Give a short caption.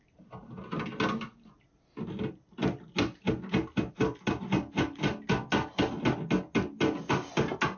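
Kitchen utensil noise while straining beef stock. A stockpot is emptied into wire-mesh strainers with a sharp metal clank and some scraping.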